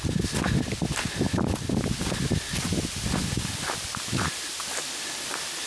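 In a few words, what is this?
footsteps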